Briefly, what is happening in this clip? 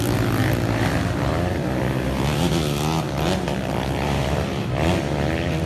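Grasstrack racing motorcycles running hard, their engine pitch rising and falling as they accelerate and pass.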